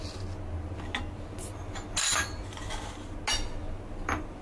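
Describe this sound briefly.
Steel table knife scraping cream off Oreo biscuits and clinking against ceramic bowls: several short sharp clinks.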